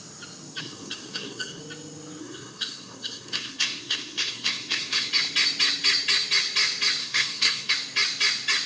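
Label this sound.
guinea fowl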